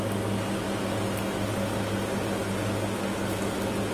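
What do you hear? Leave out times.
Steady low machine hum, with a faint whirring noise above it.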